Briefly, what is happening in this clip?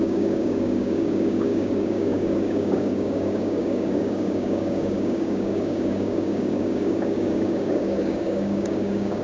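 Electric trolling motor running with a steady hum as the boat moves slowly along the docks.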